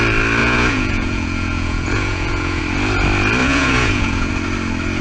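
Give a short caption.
Suzuki DR-Z400E's single-cylinder four-stroke engine revving up and down over and over as the dirt bike is ridden along a rough trail.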